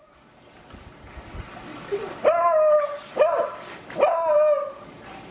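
Beagle barking three times in quick succession, each bark drawn out and dropping slightly in pitch, starting a little before halfway through.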